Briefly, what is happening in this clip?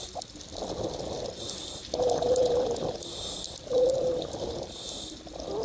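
Scuba regulator breathing heard underwater.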